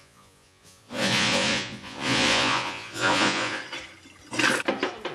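Kitchen sink garbage disposal run with water in three short bursts, each switched on and off abruptly, with a metal toothpick caught in the disposal.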